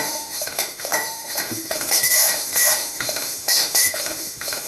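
Sesame seeds being stirred while dry-roasting in a stainless steel kadai: a utensil scrapes and clinks against the metal pan in irregular strokes, with a faint ringing of the pan.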